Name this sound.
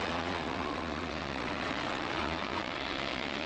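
car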